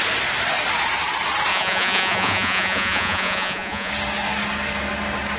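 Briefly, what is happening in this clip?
Pickup truck driving on a wet, snowy road.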